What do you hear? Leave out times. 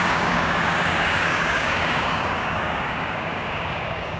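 Jet engines of an Airbus A320 running as it rolls out along the runway after landing. A steady noise swells and fades in slow waves.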